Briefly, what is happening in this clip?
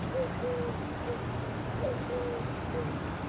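Evergo ceiling fan running.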